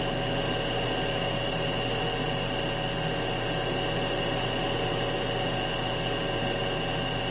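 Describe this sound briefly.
Metal lathe running at steady speed, a constant whine with a strong high tone, spinning a small glass vacuum tube in its jaw chuck while a small cutter is held against the glass to score it.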